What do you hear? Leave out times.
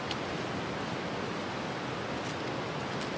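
Steady rush of flowing stream water.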